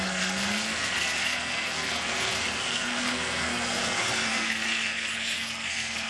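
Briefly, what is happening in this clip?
Nissan Skyline R31 doing a burnout: the engine is held high, its note rising and dipping repeatedly, over the continuous screech of spinning rear tyres.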